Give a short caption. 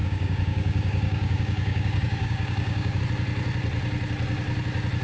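BMW F 850 GS's 853 cc parallel-twin engine idling steadily.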